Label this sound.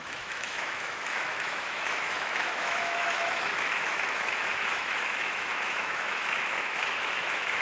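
applause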